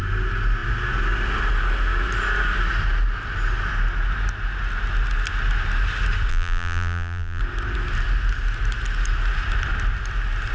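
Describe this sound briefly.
Rally car driving at speed on a special stage: steady engine and road noise under a heavy, gusting low rumble of wind on the microphone.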